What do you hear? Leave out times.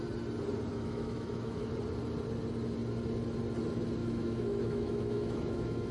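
Electric motor and hydraulic pump of a horizontal scrap-metal baling press running with a steady hum.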